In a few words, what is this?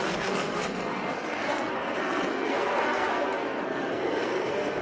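jet engine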